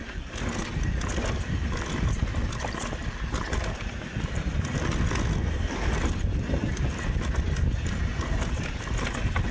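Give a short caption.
Mountain bike descending a rough dirt trail at speed: heavy wind rumble on the action camera's microphone over tyre noise, with frequent knocks and rattles from the bike as it hits rocks and roots.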